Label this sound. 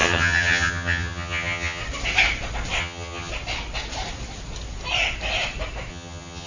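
chicken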